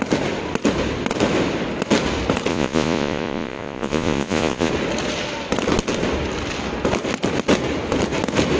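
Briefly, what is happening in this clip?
Fireworks going off without a break: a dense, irregular run of bangs and crackles, with people's voices underneath.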